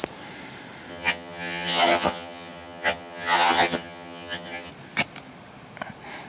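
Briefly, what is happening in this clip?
A knife prying and scraping at the bark of a pine trunk riddled by bark beetles, the loosened bark cracking and tearing away in three short bouts of crackling, with a few single clicks between.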